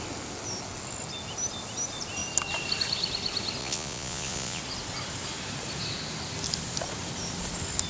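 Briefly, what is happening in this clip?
Several small birds chirping and trilling on and off, over a steady low rumble.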